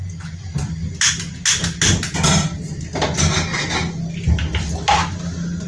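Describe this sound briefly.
Scattered knocks and clinks as a pan is shifted across a gas cooktop's metal grates and the stove knobs are turned, over a steady low hum.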